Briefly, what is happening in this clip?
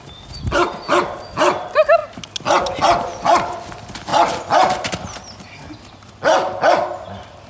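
A dog barking repeatedly in runs of short barks.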